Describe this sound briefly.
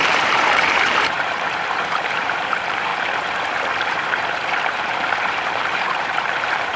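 Water from a small man-made backyard waterfall splashing and gurgling over rocks in a steady rush.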